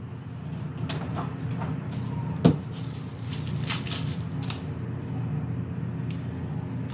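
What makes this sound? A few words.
barber tools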